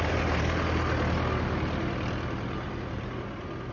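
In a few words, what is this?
tractor engine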